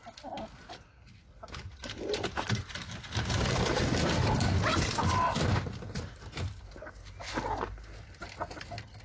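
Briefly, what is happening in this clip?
Backyard chickens clucking and calling.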